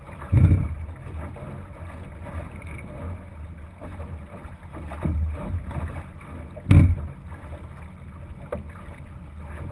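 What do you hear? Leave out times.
Thistle sailing dinghy under way.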